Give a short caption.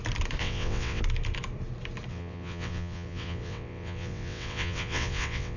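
Irregular light clicks and taps of hands at work, handling a cardboard box and packs or typing, with a faint steady hum underneath.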